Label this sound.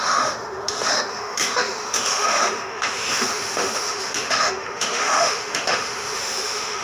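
stirring spoon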